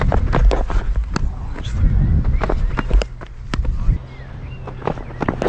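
Low rumble of movement on a body-worn action camera's microphone that drops away about three and a half seconds in, with scattered sharp clicks and knocks throughout.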